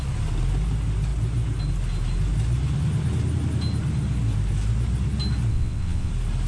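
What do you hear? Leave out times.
Off-road vehicle engine running at low revs, a steady low rumble that swells and eases as the rock crawler picks its way over boulders.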